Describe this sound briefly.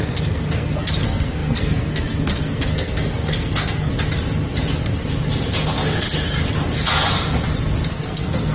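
A heavy engine running steadily, with scattered metallic clicks and knocks.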